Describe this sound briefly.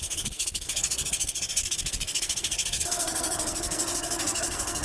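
Homemade steam motorcycle's steam engine running under way, giving off a continuous hiss of venting steam over a low rumble of wind and road noise.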